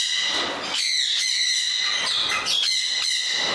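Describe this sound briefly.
Many caged parrots squawking and screeching, shrill harsh calls overlapping one another without pause.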